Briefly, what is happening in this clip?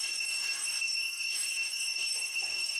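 Outdoor insect drone.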